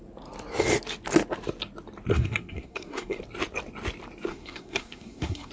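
A person chewing a mouthful of steamed napa cabbage roll stuffed with minced pork: an irregular series of chews, several a second, starting about half a second in.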